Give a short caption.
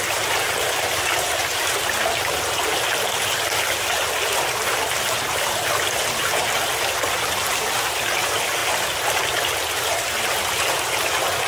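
Steady sound of a flowing stream, an even rushing and trickling of water that does not change, used as the audible masking bed of a subliminal audio program.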